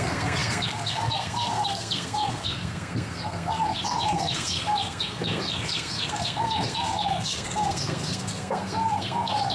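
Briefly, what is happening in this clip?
Birds calling faintly.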